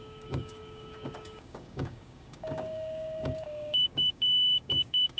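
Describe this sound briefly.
Fire department paging tones over a radio scanner.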